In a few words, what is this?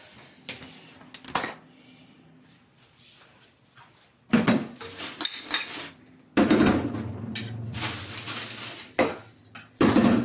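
dishes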